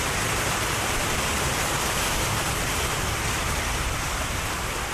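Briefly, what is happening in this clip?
Sea surf washing onto a shore, with a low wind rumble beneath.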